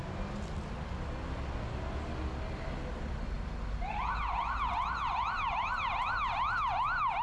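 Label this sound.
siren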